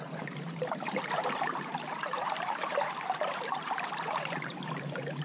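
Flowing river water, a steady rush.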